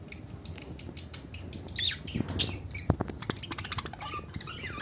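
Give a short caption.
A flock of budgerigars chattering, with short chirps and squawks coming in scattered bursts.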